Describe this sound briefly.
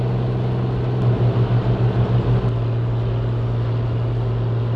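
Farm tractor's diesel engine running steadily under load as it pulls across the field, a deep continuous drone.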